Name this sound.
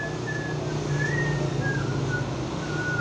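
whistling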